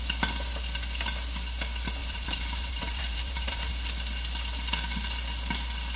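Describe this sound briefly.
File fish pieces frying in oil in a non-stick pan, sizzling steadily. The sizzle is muffled under a glass lid.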